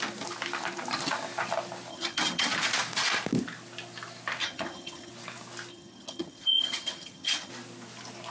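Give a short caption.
A pug eating dry food from a plastic bowl: a dense, uneven run of crunching chews and clicks, with the bowl knocking. A few brief ringing clinks.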